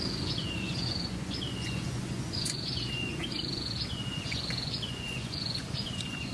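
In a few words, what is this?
bird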